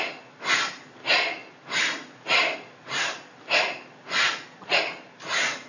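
A woman doing rapid, forceful breathing through the nose as a yogic pranayama exercise: sharp, hissing breaths in a steady rhythm, a little under two a second.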